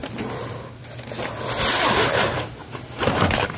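Plastic VHS clamshell case handled and opened: a scraping rustle that peaks about one and a half seconds in, then a few sharp clicks near the end.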